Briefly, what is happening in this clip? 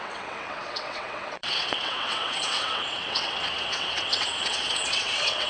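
Small birds chirping in short, repeated high calls over a steady hiss.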